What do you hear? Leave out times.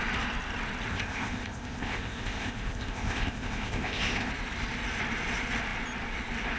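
Wind buffeting on a helmet-mounted camera's microphone and tyre noise from a road bike rolling on tarmac.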